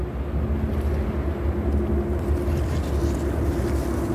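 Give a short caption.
A low, steady rumble fading in and growing louder.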